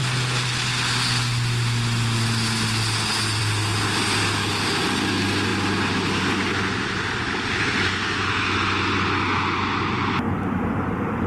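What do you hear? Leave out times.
Airbus A400M's four turboprop engines with eight-bladed propellers running at takeoff power through the takeoff roll and climb-out: a loud, steady drone with a low propeller hum.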